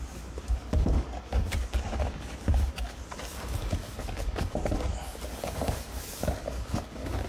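Hands handling a cardboard product box and sliding it out of its sleeve: scattered knocks, taps and rubbing of cardboard, the loudest knock about a second in.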